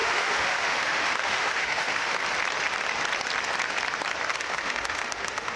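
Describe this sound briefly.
Audience applauding in a large sports hall.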